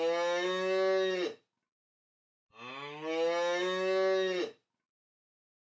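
Cow mooing twice, each moo about two seconds long, rising in pitch at the start and dropping off at the end.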